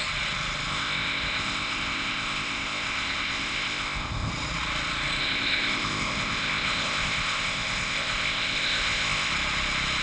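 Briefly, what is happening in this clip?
Motorcycle riding a circuit at speed. The engine note rises and falls through the corners under a heavy rush of wind on the microphone.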